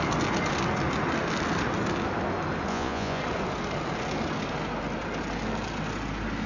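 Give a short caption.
Rhaetian Railway electric train of red passenger coaches passing over a river bridge: a steady rumble of wheels on rails that swells louder a few times as the train goes by.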